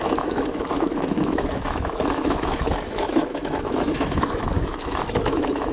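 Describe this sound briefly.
Mountain bike ridden down a rocky trail: steady wind noise on the microphone, tyres crunching over loose rock, and the bike rattling and clattering throughout.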